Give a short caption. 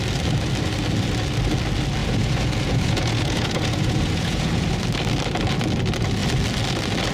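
Heavy rain falling on a moving car's roof and windshield, heard from inside the cabin of a 2011 Infiniti EX35, over a low rumble of tyres on the wet road.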